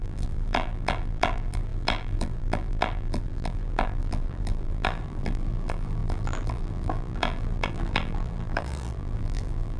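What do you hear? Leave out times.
Chef's knife chopping parsley and yellow hot pepper on a wooden cutting board.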